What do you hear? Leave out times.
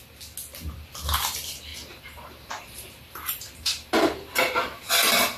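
Stainless steel spoons and chopsticks clinking and scraping against metal bowls and a metal serving tray as two people eat.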